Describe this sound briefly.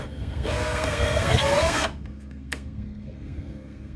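Bosch UniversalImpact 18V 60 cordless drill's brushless motor driving screws into a softwood board. Each screw gets a few short trigger pulses to start it.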